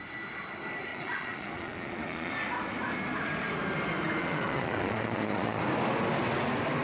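Airbus A320-family jet airliner passing low overhead on landing approach: engine rumble and whine grow louder to a peak about five and a half seconds in and then begin to fade, with the high whine tones gliding slowly downward as it goes by.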